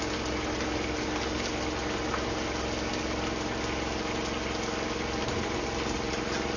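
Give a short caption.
Pans cooking on the hob: a steady, even sizzling hiss with a low hum under it and a few faint ticks.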